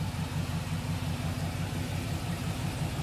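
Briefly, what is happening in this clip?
A 1972 Chevrolet El Camino's engine idling steadily with an even, pulsing low exhaust note.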